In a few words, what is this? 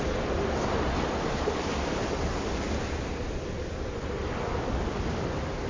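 ocean surf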